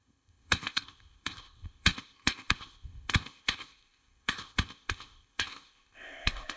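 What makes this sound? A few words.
gunshot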